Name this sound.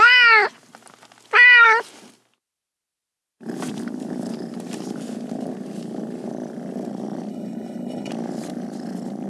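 cat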